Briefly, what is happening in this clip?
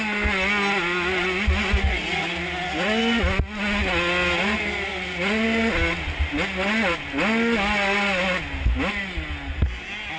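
125 cc two-stroke motocross bike engine, heard from a camera on the bike, revving up and dropping back again and again as the rider races around the track. Low thumps and wind rumble on the microphone come through under the engine.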